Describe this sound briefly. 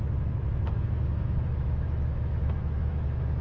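Truck's engine and tyres droning steadily, heard from inside the cab on the move, with a few faint ticks.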